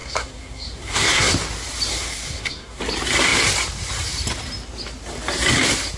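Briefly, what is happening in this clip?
Hand scythe mowing a stand of alfalfa and maize.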